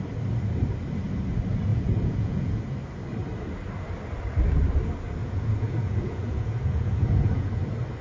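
Car on the move at road speed: a steady low rumble of engine and tyre noise.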